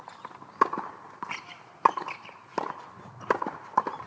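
Tennis rally on a hard court: a ball struck back and forth, about five sharp racket hits and ball bounces, each with a short ring, roughly a second apart.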